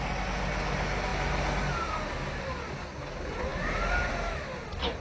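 A motor vehicle's engine running with a steady low rumble. A whine rises and falls twice over it, and there is a sharp click near the end.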